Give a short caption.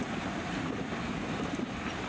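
A line of passenger coaches rolling past close by: a steady rumble and rattle of the wheels on the track.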